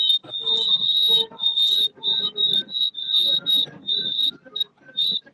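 Wordless vocal sounds from a man's voice in short choppy bursts, with a piercing high whistle-like tone riding on most of them.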